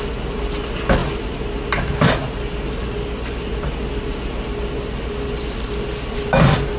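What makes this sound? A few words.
pot and spoon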